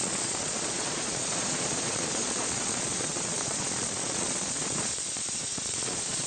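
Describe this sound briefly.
Stovetop pressure cooker venting steam through its whistle weight: a steady hiss as the cooker lets off pressure on the gas flame, one of the whistles counted to time the dal's cooking.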